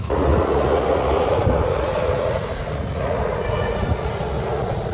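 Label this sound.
spray can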